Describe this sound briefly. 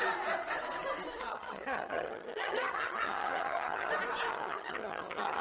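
Audience laughing loudly.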